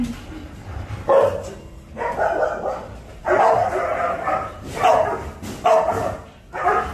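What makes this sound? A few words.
dog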